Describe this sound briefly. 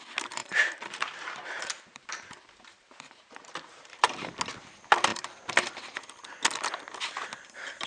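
Handling noise from a camera being carried about.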